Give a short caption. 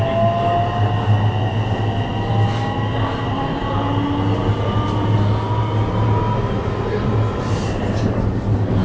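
JR West 321 series electric train's Toshiba IGBT VVVF inverter and traction motors accelerating, heard from inside the car: several whining tones rise in pitch together over a steady low hum.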